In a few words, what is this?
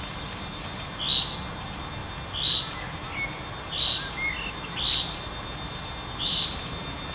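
bird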